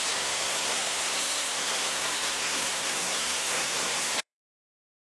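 Rough surf: a steady rush of breaking waves and whitewater that stops abruptly a little over three and a half seconds in.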